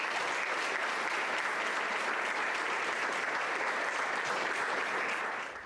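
Audience applause: many people clapping steadily, breaking off sharply near the end.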